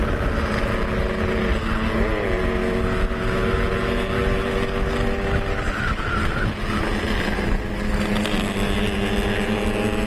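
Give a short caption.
Yamaha RX-King 135cc two-stroke single-cylinder motorcycle engine running at road speed. Its revs dip and climb again several times as it is shifted through the gears.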